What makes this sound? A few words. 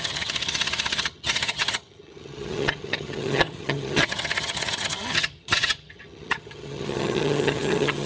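impact wrench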